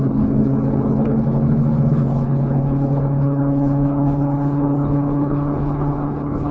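Car engine running at a steady pitch, heard from inside the cabin, a low drone with only slight rises and falls in pitch.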